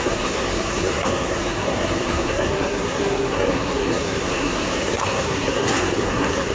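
Steady rush of a flowing river, with a few short sharp clicks: one about half a second in, and a couple more around four and a half to five and a half seconds in.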